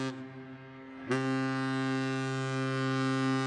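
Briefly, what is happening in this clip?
Ship's horn of the lake freighter Arthur M. Anderson sounding a Master Salute.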